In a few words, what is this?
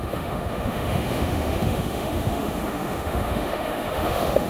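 waves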